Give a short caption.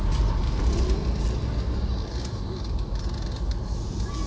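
Low, steady rumble of a car's engine and tyres heard from inside the cabin while crawling in slow traffic on an unpaved road.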